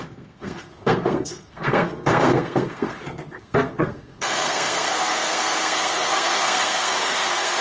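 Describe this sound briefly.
Magnetic-base drill motor running steadily while drilling into steel square tube, with a few knocks of steel being handled before it starts.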